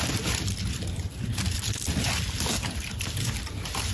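An African elephant chewing close by: faint crunching and tearing with a few sharp clicks, the loudest about one and a half seconds in.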